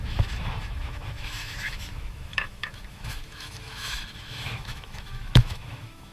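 Wind buffeting a body-worn action camera's microphone, with the angler's jacket sleeve and hands rubbing and scraping against the camera as he handles the line. There is one sharp knock against the camera about five and a half seconds in.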